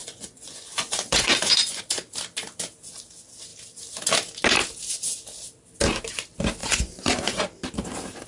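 Cartomancy cards handled and shuffled by hand: short papery rustles and snaps, one about a second in, another about four seconds in, then a quick run of them through the last three seconds.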